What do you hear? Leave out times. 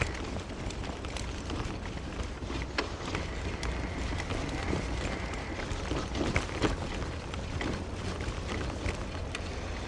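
Steady low wind rumble on the microphone, with scattered faint clicks and ticks.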